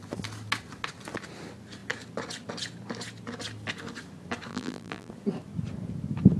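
Kitten's paws and claws on a hardwood floor as it pounces and skitters around a small furry object: a faint, irregular run of light taps and scratches, with a dull thump about six and a half seconds in.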